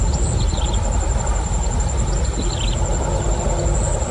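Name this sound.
insect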